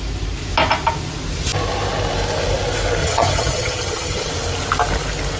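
Fine dry grains poured from a small glass into a plastic tub, with a few light clicks of glass against plastic about half a second in, followed by a soft steady pouring sound and further single clicks.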